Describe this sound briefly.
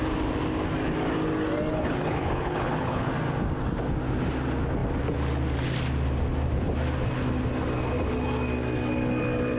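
Motor of a long wooden river boat running steadily at speed, with the rush of wind and water along the hull.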